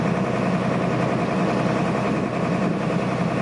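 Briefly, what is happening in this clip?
Motorboat engine running steadily at an even speed.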